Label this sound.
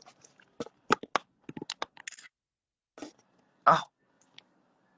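voice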